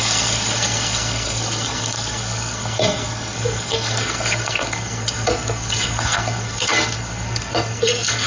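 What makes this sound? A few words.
pouring water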